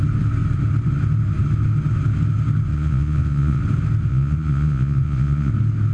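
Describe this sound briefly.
Sky Arrow's Rotax 912 flat-four engine and pusher propeller running steadily through a landing roll and lift-off, a low engine drone.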